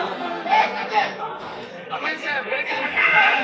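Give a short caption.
Many voices talking and calling out at once, overlapping chatter from a crowd of spectators and players.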